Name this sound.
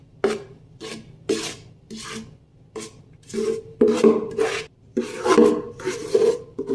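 pot scraping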